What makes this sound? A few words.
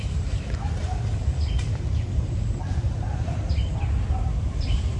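bird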